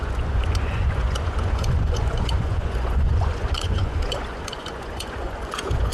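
Light, scattered metallic clicks of pliers against the hook and metal spoon as the hook is worked out of a northern pike's mouth held open by jaw spreaders, over a low steady outdoor rumble.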